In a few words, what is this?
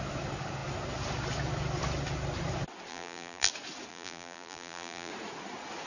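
stick snapping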